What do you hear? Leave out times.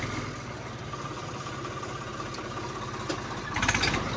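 Tractor diesel engine running as the tractor drives along.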